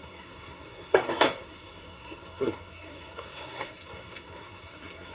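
Water boiling in a steel pot with butterfly pea flowers, cloves and cardamom, a steady low bubbling hum. A couple of sharp knocks sound just over a second in, and a smaller one follows about a second and a half later.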